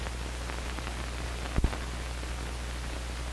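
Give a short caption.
Steady hiss and low hum of an old film soundtrack.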